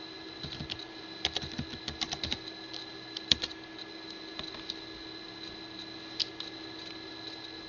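Computer keyboard typing: a quick run of keystrokes, ending in a louder key press about three seconds in, then a single click a few seconds later. A steady faint electrical hum with a thin high whine runs underneath.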